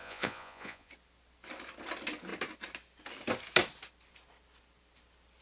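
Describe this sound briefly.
Handling and movement noise.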